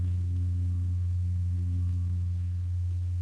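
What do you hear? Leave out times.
Steady low-pitched hum with overtones, slowly swelling and fading, with a few faint ticks.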